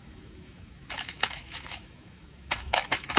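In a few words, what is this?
fake nails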